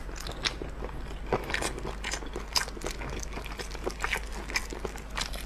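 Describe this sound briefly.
Close-miked eating of braised pig's trotters: biting and chewing of the soft skin and meat, with irregular mouth clicks and smacks and a few louder bites. A steady low hum runs underneath.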